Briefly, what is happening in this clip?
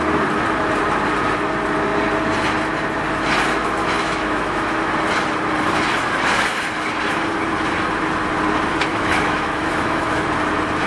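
Mitsubishi Fuso Rosa minibus running, heard from inside the cabin.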